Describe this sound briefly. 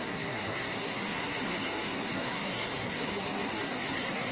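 JR East E235 series 1000-subseries electric train passing at close range, with a steady noise of wheels running on the rails.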